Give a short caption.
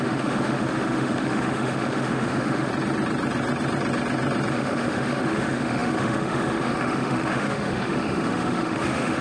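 Tractor engine running steadily at an even pitch.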